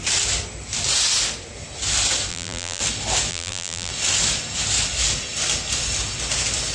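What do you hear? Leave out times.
A long-handled fibre broom sweeping a tiled floor.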